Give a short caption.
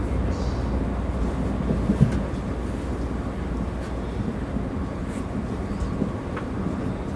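Running noise of a Kintetsu 50000-series Shimakaze express heard from inside the front car: a steady low rumble of wheels and running gear under way.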